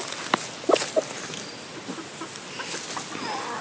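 Chickens clucking softly: a few short clucks in about the first second, then only faint clucking.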